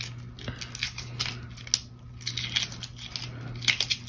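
Shell of a hard-boiled egg being peeled by hand: faint, irregular crackling with small clicks as bits of shell break away.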